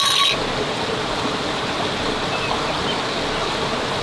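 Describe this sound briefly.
Steady rush of river water.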